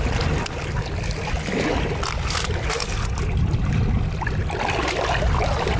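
Water trickling and lapping at a rocky shore, with scattered small clicks and rustles from a wet fishing keep net being handled.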